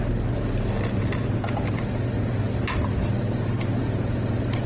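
A steady low hum, with a few faint light clicks as a USB cable plug is fitted against the plastic ports of a power bank.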